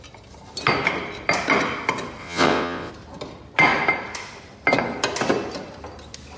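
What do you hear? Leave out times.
Metal clanks, knocks and rattles as a red bolted drive-wheel plate of an Altoz TRX tracked mower is wrestled by hand into place inside the rubber track. The clatter comes in irregular bursts, with short lulls between them.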